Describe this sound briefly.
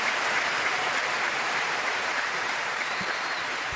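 Crowd applauding.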